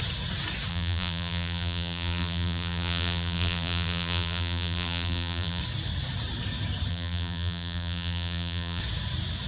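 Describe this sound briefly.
Steady outdoor background noise.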